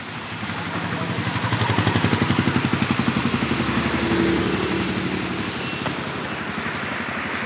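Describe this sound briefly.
Steady rush of a hillside waterfall and its roadside stream of falling water.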